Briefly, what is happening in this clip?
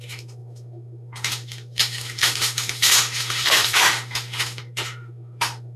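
Foil wrapper of a baseball-card pack being torn open and crumpled by hand.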